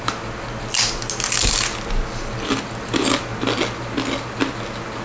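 Crisp air-fried chicken taquito shells being bitten and chewed: a loud crunching bite about half a second in, followed by smaller crackly chewing crunches.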